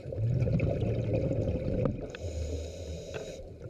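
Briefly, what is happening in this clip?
Scuba diver breathing through a regulator underwater.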